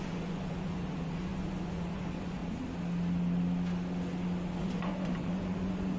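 Steady low machine hum under an even room noise, with a single light click about four and a half seconds in.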